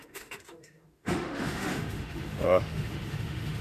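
The 1995 VW Kombi Clipper's 1600 twin-carburettor air-cooled flat-four runs down and stops. It starts again on the key just over a second in and settles into a steady idle without throttle.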